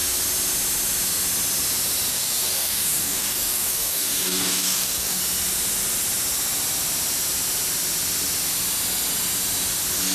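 Belt sander grinding the edge of a rusty steel cleaver blade: a steady, high grinding hiss as the blade is held to the belt. About four seconds in and again near the end, the sander's motor hum briefly comes through.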